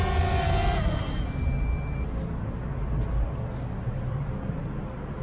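DJI Mavic Air quadcopter's propellers whining as it comes down onto a hand, the pitch briefly rising before the motors cut off about half a second in once it has landed. A low rumble carries on after the motors stop.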